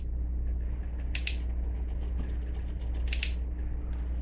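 Three short clicks, one to two seconds apart, from a battery headlamp's push-button switch being pressed to step through its light modes, over a steady low hum.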